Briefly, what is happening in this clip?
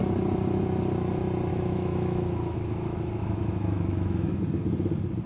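Suzuki GSX-R150 single-cylinder engine running steadily at low road speed, heard from the rider's seat, with other motorcycles and scooters riding close alongside.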